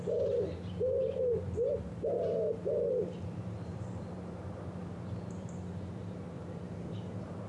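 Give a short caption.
A pigeon cooing.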